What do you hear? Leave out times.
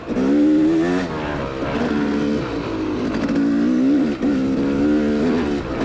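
Yamaha YZ250X two-stroke single-cylinder dirt bike engine being ridden, its pitch rising and falling over and over as the throttle is opened and closed.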